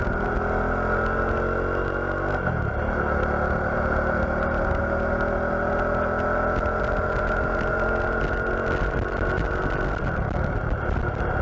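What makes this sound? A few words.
motorcycle exhaust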